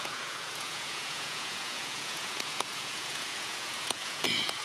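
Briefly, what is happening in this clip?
Steady rain, with scattered sharp drop ticks.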